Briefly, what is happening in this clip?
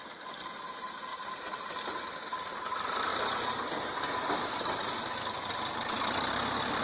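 Piper PA-11 Cub on skis taxiing across snow, its light-aircraft engine and propeller running and growing steadily louder as the plane comes closer.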